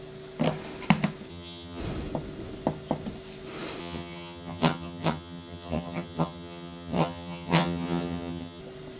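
Sharp clicks and light knocks from a handheld film densitometer as its measuring arm is pressed down onto the film step wedge and lifted again, about a dozen of them at uneven intervals. A steady low hum runs underneath.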